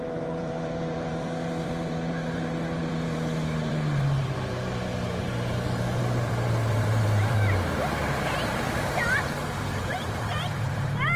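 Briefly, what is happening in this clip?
Small outboard motor on an inflatable dinghy approaching, its steady hum growing louder.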